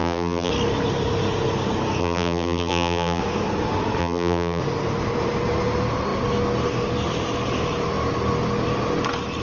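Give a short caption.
A go-kart racing around the track, its motor note holding steady and drifting slightly up and down, with short bursts of tyre squeal several times as it corners.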